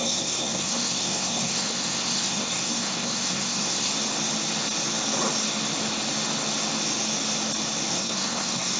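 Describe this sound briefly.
Hot-air rework station blowing a steady hiss of hot air from its nozzle onto a laptop motherboard. It is melting the solder under a shorted MOSFET so the part can be lifted off.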